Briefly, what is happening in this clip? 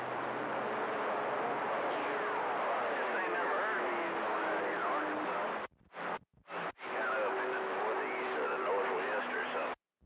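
CB radio receiver on channel 28 giving out a continuous hiss of static.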